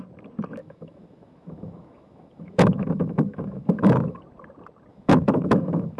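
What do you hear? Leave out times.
Choppy waves slapping and splashing against the bow of a Jackson Cuda 14 sit-on-top fishing kayak in rough water, in irregular loud bursts.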